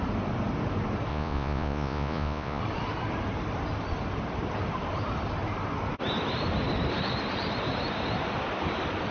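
Steady outdoor rush of flowing stream water with wind noise on the microphone, broken by a brief drop-out about five and a half seconds in.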